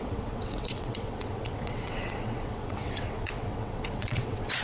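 Scattered light clicks and taps of small parts being handled during spark plug cap work on an engine, a few at first, then a quicker, louder run of clicks near the end.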